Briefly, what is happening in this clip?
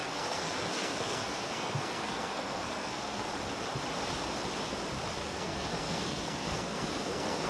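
Sea water rushing and breaking along the hull of an ocean racing yacht sailing at speed, the bow wave foaming and spraying beside it. A steady rush, with a few brief knocks.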